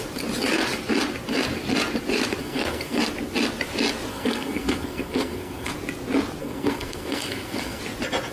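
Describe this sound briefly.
A man panting in quick, uneven breaths through his open mouth, from the burn of a Paqui One Chip Challenge chip, with small mouth and lip sounds in between.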